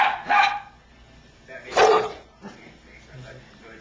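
Dog barking in play: two quick barks right at the start, then a third, louder bark about two seconds in.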